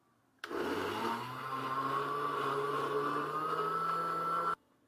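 Small electric blender running for about four seconds as it purees cooked rice, ground beef and vegetables with broth. The motor starts under a second in, its pitch rises slightly as it runs, and it cuts off suddenly.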